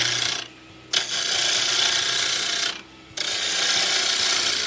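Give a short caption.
Wood being worked on a spinning lathe, a cutting tool or sandpaper pressed against the turning piece.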